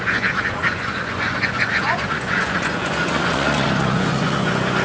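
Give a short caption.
A large flock of laying ducks quacking constantly in a dense, overlapping chatter.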